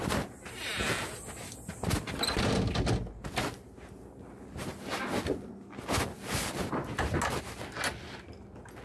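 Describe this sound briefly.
Handling noise from a camera carried in a coat pocket: fabric rubbing over the microphone with irregular knocks and thumps as the wearer moves.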